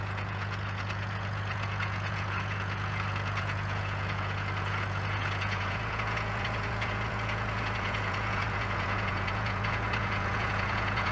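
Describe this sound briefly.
1949 Caterpillar D2 crawler's four-cylinder diesel running steadily as the crawler drives along, growing gradually louder as it comes closer.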